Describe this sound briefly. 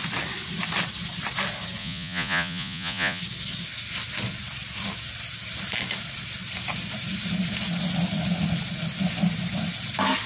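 Onion and chile peppers frying in oil in a pan, a steady sizzle.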